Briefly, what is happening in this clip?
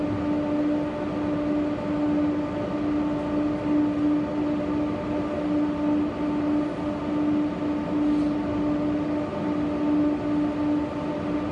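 Tram heard from inside the passenger car: a steady hum with one strong constant tone and fainter tones above it, over an even running noise.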